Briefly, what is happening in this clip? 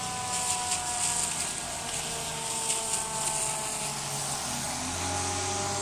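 A fire truck's siren wailing and slowly falling in pitch.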